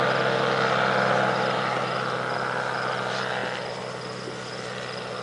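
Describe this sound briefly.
Poor Boy ultralight airplane's engine and propeller running at full power on the takeoff and climb-out.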